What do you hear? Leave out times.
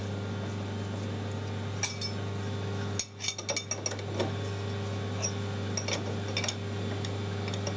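Metal clinks and clicks of a collet chuck and spanner being handled on a metal lathe as a workpiece is set in the collet and the collet nut is tightened, over a steady machine hum.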